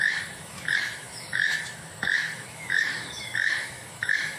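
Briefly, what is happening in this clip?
Keel-billed toucan calling.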